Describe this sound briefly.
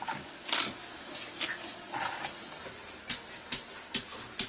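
Chinese cleaver chopping red bell peppers on a wooden chopping block: sharp knocks at an irregular pace, over a faint steady hiss.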